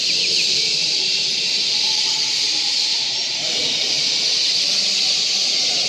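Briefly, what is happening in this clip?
Many caged show birds, canaries among them, singing and chirping at once: a dense, high chorus full of fast trills, over a low murmur of voices in the hall.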